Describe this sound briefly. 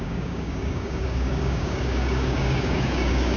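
Heavy truck engines and passing traffic on a wet highway, with a steady low engine hum and tyre hiss.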